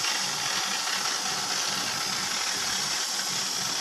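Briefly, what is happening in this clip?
Oxy-fuel cutting torch on a CNC cutting machine burning through 20 mm mild steel plate: a loud, steady hiss of the flame and cutting-oxygen jet.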